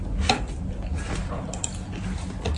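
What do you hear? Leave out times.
A person chewing while eating meat off the bone and rice by hand, with many small scattered clicks and taps, over a steady low hum.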